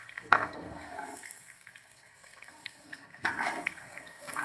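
Marinated chicken pieces deep-frying in hot oil in a metal kadai: a steady sizzle full of small crackles. It swells louder about half a second in and again around three and a half seconds, as a metal spoon turns the pieces in the oil.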